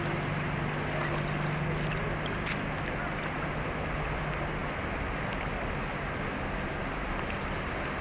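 Steady rushing noise of wind and water over a flooded road, with a low steady hum that fades out about halfway through and a single sharp tick about a third of the way in.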